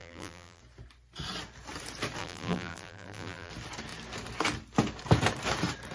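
Irregular rustling, crinkling and light knocks from cardboard donut boxes and their packaging being handled, louder in the second half.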